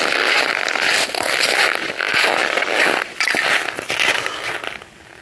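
Footsteps crunching over snow-covered river ice, an irregular run of crunchy crackles that stops about four and a half seconds in.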